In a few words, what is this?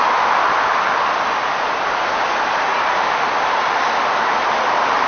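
vehicle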